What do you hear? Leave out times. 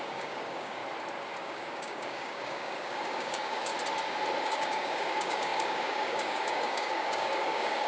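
JR Shikoku 2000-series diesel express railcar running through a tunnel, heard from inside the front car: a steady mix of engine and wheel-on-rail noise with a few steady whining tones.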